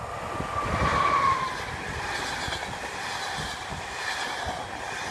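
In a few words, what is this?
train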